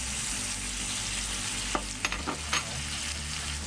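Tofu, luncheon meat and pork slices sizzling in a hot frying pan as they are stirred with chopsticks. There are a few sharp knocks about halfway through, over a low steady hum.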